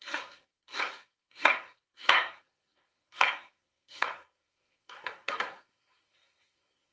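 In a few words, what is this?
knife chopping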